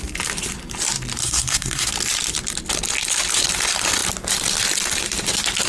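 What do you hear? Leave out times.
Foil trading-card pack wrapper crinkling as it is torn open by hand.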